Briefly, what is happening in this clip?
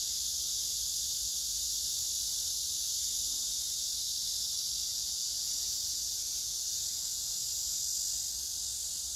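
Summer chorus of cicadas and grass insects.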